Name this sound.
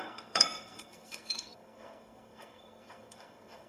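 ratchet wrench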